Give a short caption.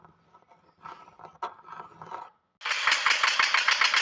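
A few faint clicks and knocks from handling the switch.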